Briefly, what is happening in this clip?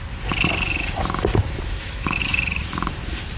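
Domestic cat purring faintly and steadily while being scratched under the chin.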